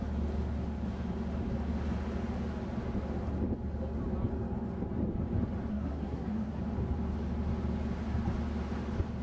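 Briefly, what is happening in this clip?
A boat's engine drones steadily, with wind buffeting the microphone on the open deck and a wash of noise from air and water.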